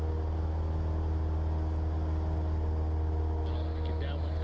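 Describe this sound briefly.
Cessna 172's piston engine and propeller droning steadily in flight, heard inside the cabin.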